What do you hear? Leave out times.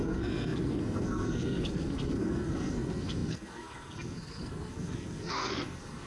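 Impala alarm snorts.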